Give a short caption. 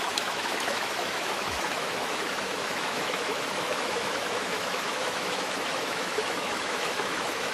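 Shallow rocky stream running steadily over stones, an even rush of flowing water.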